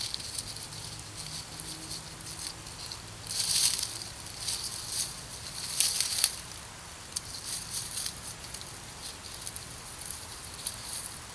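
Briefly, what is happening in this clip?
Irregular soft rustling and crackling.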